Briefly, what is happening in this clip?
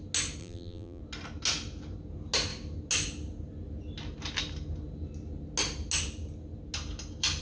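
Sharp metallic clicks from a torque wrench and its ratchet as the main bearing cap bolts of a Holden 253 V8 block are tightened on a first pass to about 30 foot-pounds.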